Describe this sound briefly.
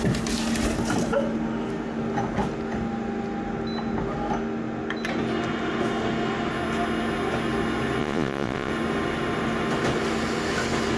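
Office colour photocopier humming.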